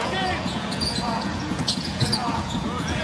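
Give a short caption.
Basketball game sounds on a hardwood court: a ball bouncing, scattered knocks and a few short high sneaker squeaks.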